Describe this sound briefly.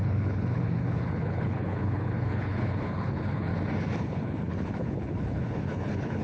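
Pakistan Railways diesel locomotive and its passenger coaches passing close by, a loud, steady low rumble of engine and wheels on the rails.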